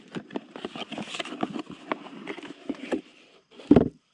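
Cardboard shipping box being opened by hand: rustling and crackling of the flaps and packing, with a single loud thump about four seconds in, after which it goes quiet.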